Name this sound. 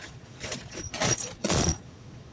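rustling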